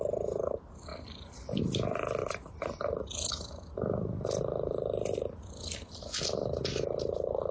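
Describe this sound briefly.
Orange tabby cat purring with pleasure.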